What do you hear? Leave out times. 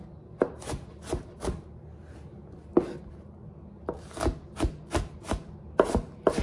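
Kitchen knife chopping an onion on a cutting board.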